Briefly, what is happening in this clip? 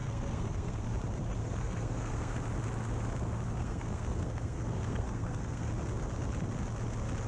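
Yamaha FJR1300A motorcycle at road speed: steady wind noise over the mounted action camera's microphone, with the inline-four engine's even drone beneath it.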